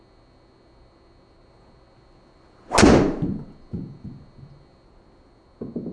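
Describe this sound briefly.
Golf driver striking a teed ball: one sharp, loud crack with a short echoing tail in a small room.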